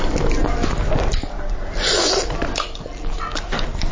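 Close-miked fingers squishing and gathering cooked rice and fried chicken pieces on a banana leaf, heard as many small sticky clicks and crackles. A short breathy hiss comes about two seconds in, and a few more mouth clicks come as the handful is lifted to the mouth near the end.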